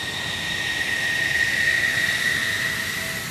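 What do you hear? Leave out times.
Jet engine of a QF-16 (a converted F-16 fighter) running as the jet taxis past.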